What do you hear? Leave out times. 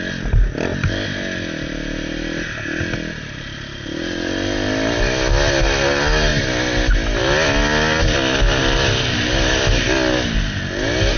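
KTM 250 EXC two-stroke dirt bike engine being ridden hard, revving up and dropping back over and over as the rider works through the gears, heard from the rider's helmet.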